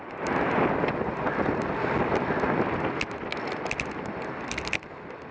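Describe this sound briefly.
Rush of air and tyre noise from a road bike at race speed on asphalt. It swells and eases in waves with short lulls, and sharp clicks and rattles come through now and then.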